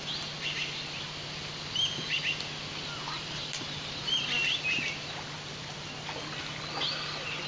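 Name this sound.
bird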